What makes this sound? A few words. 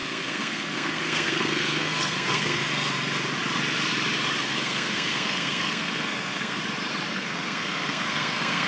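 ambient noise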